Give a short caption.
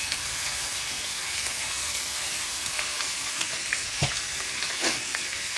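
Minced garlic frying in oil in a wok, a steady sizzle as it browns, with a few sharp taps and scrapes of a spatula stirring it against the pan.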